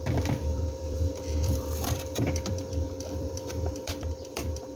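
Handling noise from fetching and setting down a dessert container: scattered sharp clicks and knocks, about five spread through, over a low steady hum.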